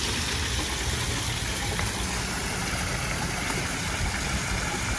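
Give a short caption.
Steady splashing rush of water from a small rock waterfall spilling into a backyard pond.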